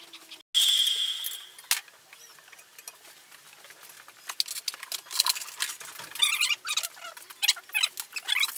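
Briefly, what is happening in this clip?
Scattered clicks and knocks of metal parts being handled and fitted onto a steel scooter frame.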